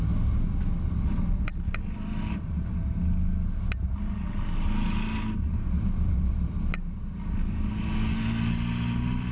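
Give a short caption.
Abarth 124 GT's 1.4-litre turbocharged four-cylinder engine pulling hard on track, its note rising and falling through the gears.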